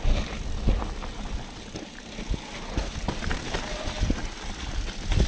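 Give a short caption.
Mountain bike riding down a dirt trail: tyres rolling over rough ground and the bike knocking and rattling over bumps, over a steady low rumble.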